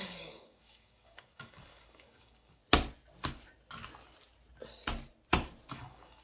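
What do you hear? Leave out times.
A hand squelching and slapping a chilled, partly frozen ground-chicken meatball paste in a stainless steel bowl.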